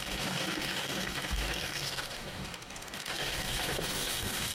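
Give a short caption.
Bicycle riding along a street: tyre and wind noise.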